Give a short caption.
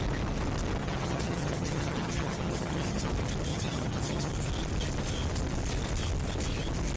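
Motorboat running at speed under its outboard motor, with wind buffeting the microphone and the wake rushing, a loud, steady roar throughout.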